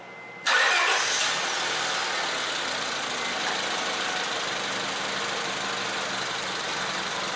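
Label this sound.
car engine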